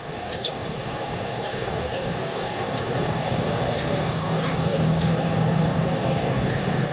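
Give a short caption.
New Holland tractor running steadily under load as it pulls a seedbed cultivator through dry soil, the engine drone swelling and easing a little.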